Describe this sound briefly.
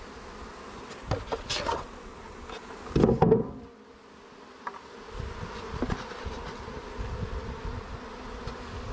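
Honeybees buzzing around an open hive.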